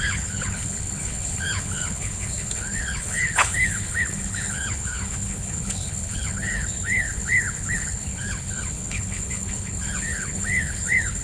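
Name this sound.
bird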